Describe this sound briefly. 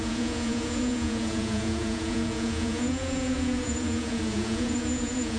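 X8 octocopter's motors and propellers whining steadily, heard up close from the drone's own camera.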